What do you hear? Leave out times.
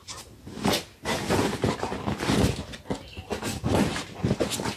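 A dog panting in several bursts of rapid breaths, with scattered light clicks in between.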